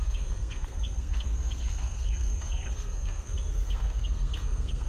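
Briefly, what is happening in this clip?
Outdoor parkland ambience: a steady high-pitched drone with runs of rapid chirping, over a constant low rumble.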